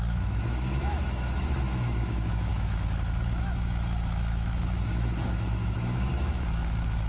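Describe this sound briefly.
Diesel tractor engines running steadily under load while a tractor and its paddy-laden trolley are pulled out of deep mud.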